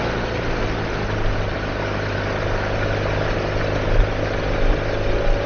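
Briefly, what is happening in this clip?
Viking aircraft engine running on its first start, driving the propeller.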